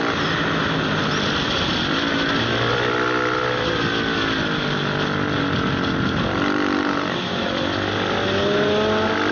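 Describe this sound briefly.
Motorcycle engine running hard on the move, its revs climbing and dropping again and again through throttle and gear changes, under a steady rush of wind noise.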